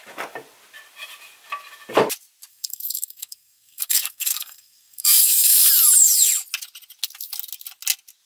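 A tape measure's steel blade being pulled out, a whirring rattle with a falling whine that lasts about a second and a half, about four and a half seconds in. Before it come light clicks and a single knock of a wooden board about one and a half seconds in.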